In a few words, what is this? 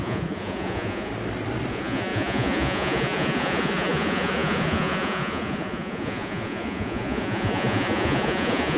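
ATV engine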